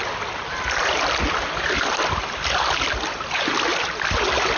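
Shallow seawater splashing and sloshing as a hand stirs and scoops through it, coming in a few uneven swells.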